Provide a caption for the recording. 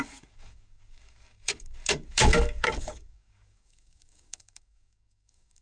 Tearing apart pieces of wood. Recorded with AT 2035.